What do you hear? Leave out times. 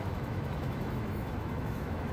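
Steady city street noise, a continuous traffic rumble.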